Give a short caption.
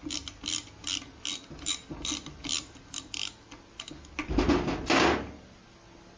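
Socket ratchet clicking as the bolts of a small engine's carburetor tube are loosened.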